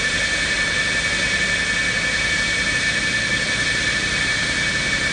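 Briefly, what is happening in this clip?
McDonnell Douglas F-4E Phantom II's twin General Electric J79 turbojets idling on the ground: a steady high whine over an even rush of jet noise, unchanging throughout.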